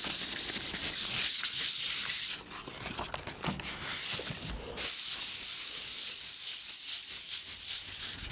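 Fine 400-grit sandpaper rubbed by hand over a primered car hood in rapid strokes, scuffing the primer before painting. It stops about two and a half seconds in, a steady hiss follows for about a second, then the sanding resumes.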